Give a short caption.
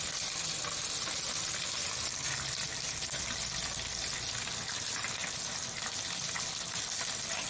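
Food sizzling and crackling as it fries in a pan.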